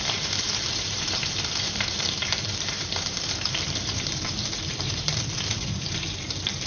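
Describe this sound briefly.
Mustard seeds, urad dal, whole chillies and curry leaves frying in hot coconut oil in a clay pot: a steady sizzle with fine crackling from the spluttering seeds.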